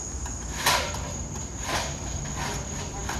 Soundscapes > Urban
street construction
how many kerrytown men does it take to mend a wall own sound recorded with iphone 16 pro voice memos app
airplane, cars, cicadas, ladders, or-crickets